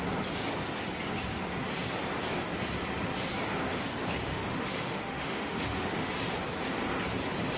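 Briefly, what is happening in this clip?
Automatic tin can making line running: steady machine noise from the conveyors and forming machines.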